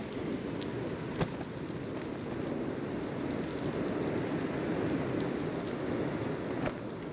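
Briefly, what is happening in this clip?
Steady rushing noise of a bicycle ride.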